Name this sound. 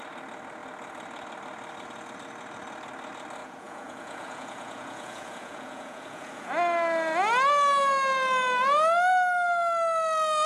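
fire truck siren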